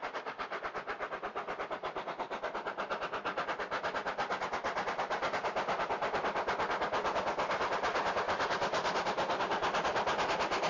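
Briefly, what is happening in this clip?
Small industrial saddle-tank steam locomotive working hard up a steep bank with a freight train, its exhaust beating in a rapid, loud, continuous rhythm.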